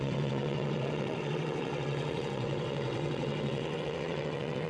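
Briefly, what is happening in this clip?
Volvo FH pulling truck's turbocharged diesel engine running hard under heavy load as it drags a weight-transfer sled, a loud, steady drone that holds one pitch.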